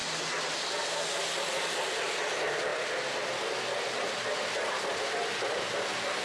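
O-gauge model passenger train rolling past on three-rail track: a steady rush of wheels on the rails with a faint low hum underneath.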